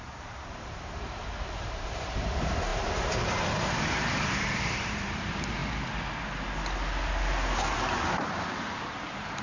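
A road vehicle passing by, its noise swelling over several seconds and then fading, with a single sharp knock near the end.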